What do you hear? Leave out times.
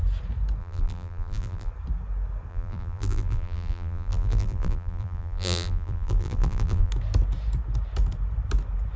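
Typing on a computer keyboard: irregular quick key clicks.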